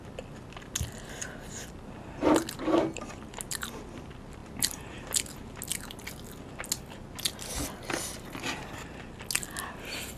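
Crispy fried chicken being pulled apart and bitten close to the microphone: faint, scattered crunches and chewing of the crisp batter.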